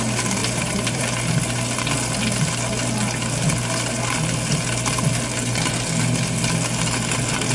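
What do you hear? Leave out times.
Toaster oven running with a steady hum and hiss while cheese melts and faintly sizzles on its tray inside.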